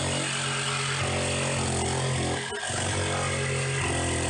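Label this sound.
jigsaw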